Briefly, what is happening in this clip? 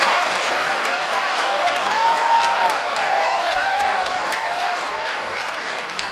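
An audience applauding.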